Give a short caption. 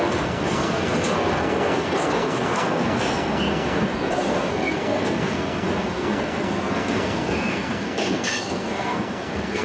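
Freight train of covered hopper cars rolling past close by: a steady, loud rumble and clatter of steel wheels on the rails.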